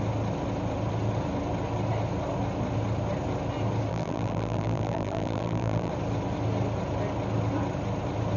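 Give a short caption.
Route bus's diesel engine running steadily at low revs, mostly idling, a constant low drone with a slow regular pulse.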